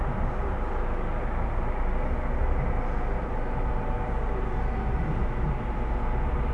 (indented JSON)
{
  "title": "from/behind window, Mladinska, Maribor, Slovenia - at night",
  "date": "2012-10-20 22:53:00",
  "description": "chopper monitoring football match, fans shouts",
  "latitude": "46.56",
  "longitude": "15.65",
  "altitude": "285",
  "timezone": "Europe/Ljubljana"
}